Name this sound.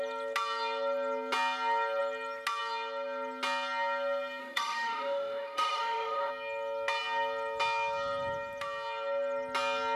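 church bell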